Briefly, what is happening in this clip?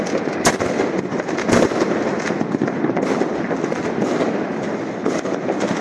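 Fireworks going off: a dense, continuous crackling and popping from many fireworks at once, with a few sharp single bangs standing out, among them shots from a handheld Roman candle tube.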